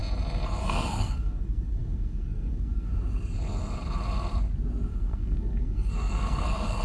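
A person snoring loudly in sleep, three rasping snores about three seconds apart over a steady low rumble.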